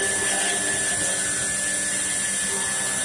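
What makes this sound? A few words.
CNC router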